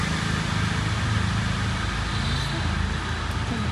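Steady low hum and rushing noise, with faint voices in the background.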